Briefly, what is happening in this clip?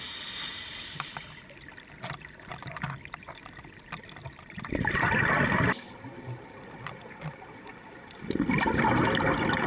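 Scuba regulator breathing heard underwater.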